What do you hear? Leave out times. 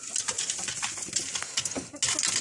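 Domestic fancy pigeons cooing in their loft, with scattered short, sharp clicks and scuffs throughout.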